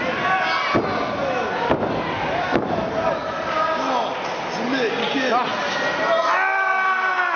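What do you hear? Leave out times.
Wrestling crowd shouting and calling out, several voices overlapping.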